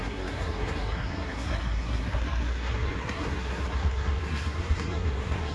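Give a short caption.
Diesel freight locomotives rumbling slowly past at close range.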